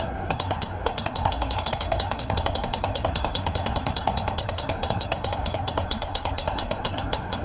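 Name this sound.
button clicks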